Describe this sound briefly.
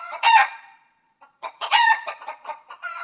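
Brown hens clucking in quick runs of short calls, with a few louder, drawn-out squawks.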